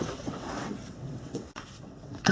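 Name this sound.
coil packs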